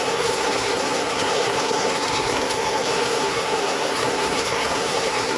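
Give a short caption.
Chicken adobo simmering in a pan on an induction cooktop: a steady bubbling hiss with a constant hum underneath.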